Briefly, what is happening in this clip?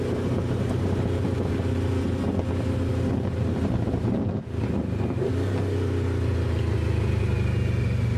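Yamaha VMax's 1200 cc V4 engine heard from the rider's seat, running with the revs rising and falling through a run of mountain bends.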